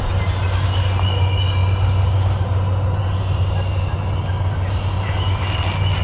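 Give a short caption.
Wild turkey tom gobbling.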